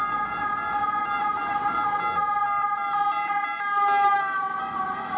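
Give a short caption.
Fiat Ducato X290 ambulance's double siren sounding steadily as the ambulance drives past.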